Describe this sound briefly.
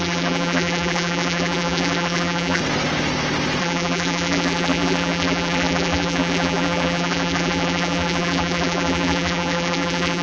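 Band sawmill running steadily, a constant machine hum with no change in pitch or level.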